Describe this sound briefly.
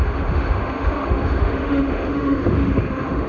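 Wind rumbling on the microphone outdoors, with a faint steady hum underneath.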